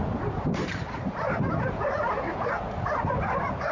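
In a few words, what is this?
dog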